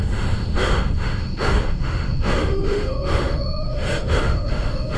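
A man's rapid, heavy breathing, a frightened panting of about two breaths a second. A faint long tone rises and then holds through the middle.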